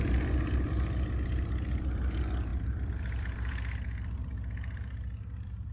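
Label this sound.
propeller aircraft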